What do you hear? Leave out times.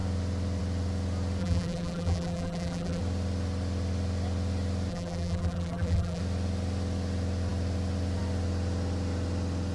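Steady drone of a Glasair I RG's single piston engine and propeller, heard inside the cockpit in flight: a deep even hum with a few steady higher tones above it.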